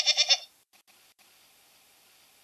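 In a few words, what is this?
goat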